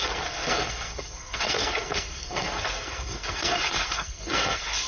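Scattered sharp knocks and clacks of rocks being handled and set against one another, at an uneven pace, the loudest a little under two seconds in.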